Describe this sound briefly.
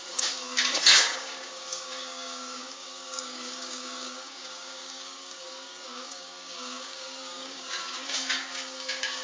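Machinery of a grab-bucket crane ship unloading gravel: a steady whining drone, broken by a few sharp knocks.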